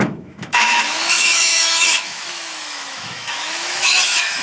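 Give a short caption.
A corded Milwaukee circular saw crosscutting small branches for firewood, over and over. Each time the motor spins up.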